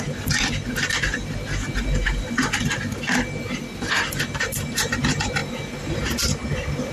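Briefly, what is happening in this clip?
Wooden spoon scraping and tapping against an aluminium tube mould while caramel is spread up its sides: faint, scattered light clicks.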